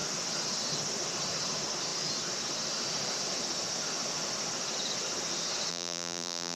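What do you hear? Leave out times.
A steady evening chorus of insects in a rice field: a continuous high-pitched trilling drone, with shorter pulsed calls coming and going over it.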